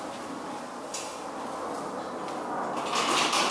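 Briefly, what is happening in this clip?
Steel scaffolding creaking, rattling and knocking as a person climbs up its frame and stands on the platform, with several sharper clanks spread through.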